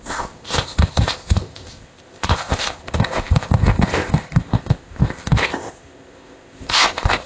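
Fingertip taps on a smartphone touchscreen while typing on the on-screen keyboard: quick, irregular light taps, busiest in the middle, with a short cluster near the end.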